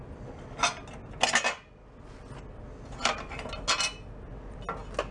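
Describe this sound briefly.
Sharp metal clinks and clatter of head bolts and washers being picked out and set down as the cylinder head comes off an antique Briggs & Stratton engine. There are several separate clinks.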